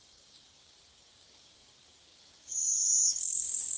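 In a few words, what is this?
bird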